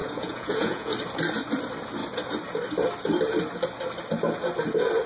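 Puppies lapping and slurping from a shared bowl, with many small wet clicks and short squeaky grunts and whimpers mixed in.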